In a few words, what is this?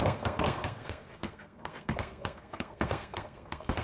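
punching bag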